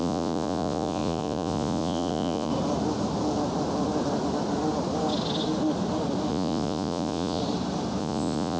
Warburg Nature Reserve, Bix UK - Raven and Bumble Bee
A beautiful spring morning, a gentle breeze blowing in the tops of the trees, with the early Brimstone butterflies making their way through the landscape. The Ravens are nesting nearby and one makes unusual calls from a tall fir. A Bumble bee investigates the microphone setup and passes on by....Sony M10 with small homemade Boundary array.